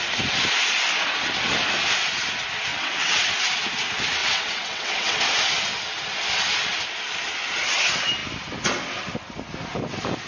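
Stainless-steel peanut roasting machine running, with peanuts churning inside it as a steady rustling hiss that swells and fades about every second and a half. A few sharp metal knocks come near the end as its discharge tray is handled.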